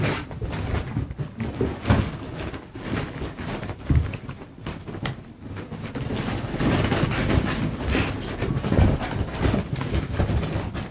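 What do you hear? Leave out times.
Puppies scrambling over and through a fabric play tunnel: faint, irregular rustles, scuffs and pattering of paws.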